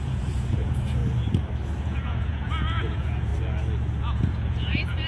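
Shouting voices across a soccer field, over a steady low rumble. There are brief high calls about two and a half seconds in and a burst of several voices shouting near the end. A few short knocks are heard as well.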